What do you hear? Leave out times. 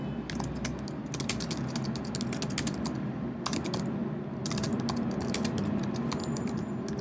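Typing on a computer keyboard: a long run of quick, irregular key clicks as a sentence is typed out.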